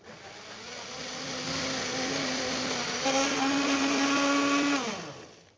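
Electric countertop blender motor switched on and running for about five seconds as it crushes frozen mango cubes in yogurt, its hum stepping up in pitch partway through. It is switched off and winds down with a falling pitch, then is switched on again near the end.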